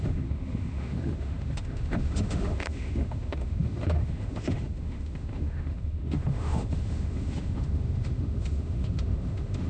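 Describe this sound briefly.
Steady low rumble of a Boeing 747's jet engines as the jumbo climbs overhead, with a few sharp knocks.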